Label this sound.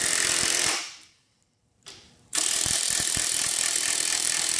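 cordless drill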